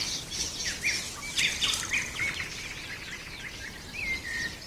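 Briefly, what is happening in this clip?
Several birds chirping and trilling, with a thin steady high note, over faint background hiss.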